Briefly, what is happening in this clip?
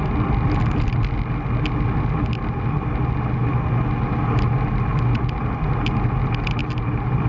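Wind rushing over a bike-mounted camera's microphone and tyres rolling on asphalt as a road bicycle rides at speed, with frequent small clicks and rattles.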